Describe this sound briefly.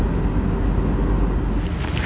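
Parked car's engine idling with its air conditioning on: a steady low hum.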